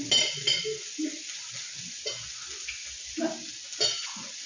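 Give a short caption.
Food sizzling on the hot top plate of an electric raclette grill, a steady hiss.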